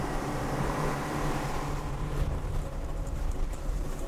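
Boat engine running steadily with the boat under way: a constant low hum.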